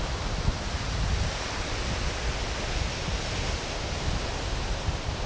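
Wind buffeting the microphone in an uneven low rumble, over the steady wash of sea surf.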